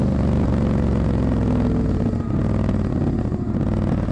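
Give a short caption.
Triumph Scrambler 1200 XC's 1200 cc parallel-twin engine running at steady cruising revs.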